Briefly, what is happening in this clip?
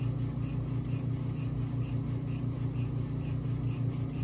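Epilog Fusion M2 40 laser cutter raster-engraving wood: the laser head shuttles rapidly back and forth, giving a fast, even pulsing over a steady low hum.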